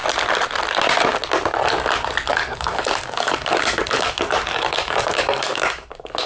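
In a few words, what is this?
plastic packaging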